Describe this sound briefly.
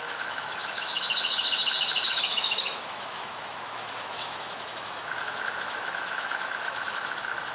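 Outdoor garden ambience of small animal trills.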